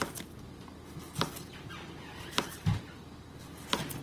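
Chef's knife slicing ring bologna on a plastic cutting board: a short, sharp knock each time the blade comes down through the sausage onto the board, about once a second.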